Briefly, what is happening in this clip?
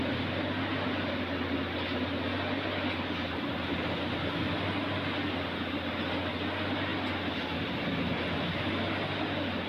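Steady running of a Unimat split-head track tamping machine's diesel engine: a low hum under a constant wide rumble.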